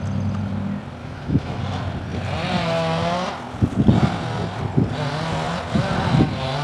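A motor vehicle's engine running, its pitch rising and falling in waves, with a few brief knocks and rustles of leaves being handled.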